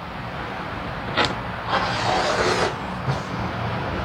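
Rotary cutter slicing through layers of fabric along a ruler on a cutting mat: a faint rasping cut lasting about a second, starting about two seconds in, after a short click.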